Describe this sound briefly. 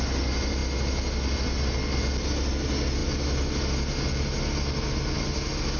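Volvo B7TL double-decker bus under way, heard from the upper deck: steady engine and road rumble.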